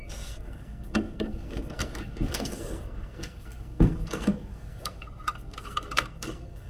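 Hotel keycard door lock giving one short high beep as the card is tapped on it, followed by a run of clicks and knocks from the lock, handle and door. The loudest is a thump about four seconds in.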